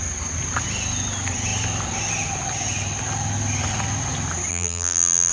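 Steady high-pitched drone of insects such as cicadas or crickets, over a low hum that swells and fades in the middle, with faint footsteps of the walker on a wet road.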